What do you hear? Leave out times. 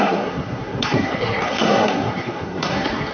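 Mechanical power press with a pneumatic cylinder trip, working through repeated strokes.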